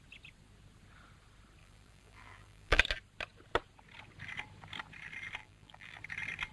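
A cluster of three or four sharp clicks and knocks about three seconds in, from handling a telephone and small objects on a counter, then faint irregular high chirping.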